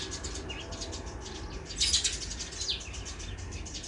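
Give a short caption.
A flock of Eurasian tree sparrows chirping continually in quick, overlapping calls.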